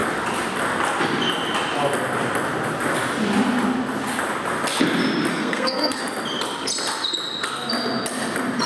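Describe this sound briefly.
Table tennis ball clicking off bats and the table in rallies, a quick run of sharp ticks throughout, with voices talking in the background.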